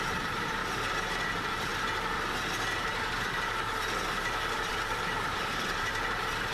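Forest-fire tanker truck's engine running steadily while pumping water out to the hose line: a low drone with a steady high whine over it. It cuts off abruptly about six and a half seconds in.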